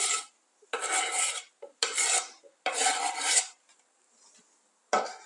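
Chopped vegetables being scraped off a wooden cutting board into a glass mixing bowl: four rasping scrapes, each about half a second long, then two short, sharper sounds near the end.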